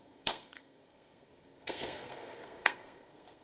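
An AR-15 rifle being put back together by hand with a .22 LR conversion kit fitted: several sharp metallic clicks, and a brief scraping slide about halfway through that fades over a second.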